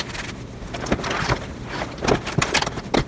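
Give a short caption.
Hands rubbing conditioner into a leather jacket and handling it: soft rubbing and rustling of leather, broken by scattered sharp clicks and knocks.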